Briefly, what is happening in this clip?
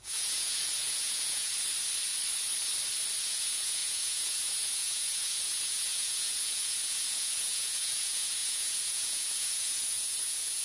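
Prestige aluminium pressure cooker whistling.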